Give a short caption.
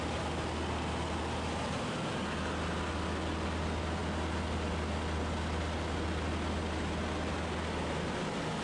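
Cabin noise of a Cessna 150 in flight: the steady low drone of its four-cylinder Continental O-200 engine and propeller under a constant rush of air.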